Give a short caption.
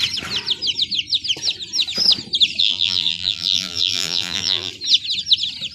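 A brood of newly hatched chicks peeping continuously: a dense chorus of rapid, high-pitched cheeps, with a few clicks from handling.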